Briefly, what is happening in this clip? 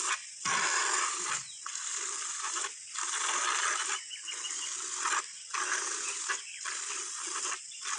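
Cow being milked by hand into a pail.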